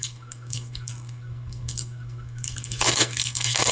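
Packaging of a circular knitting needle being handled: a few light clicks, then louder crinkling and rustling from a little under three seconds in.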